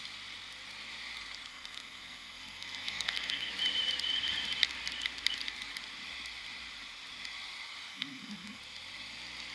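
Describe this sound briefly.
Muffled wind and road noise of a motorcycle riding through rain, with raindrops ticking on the rain-spattered camera.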